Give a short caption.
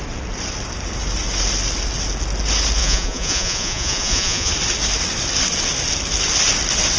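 Thin plastic bag rustling and crinkling as gloved hands work it over and around a plant. The crackle comes and goes irregularly.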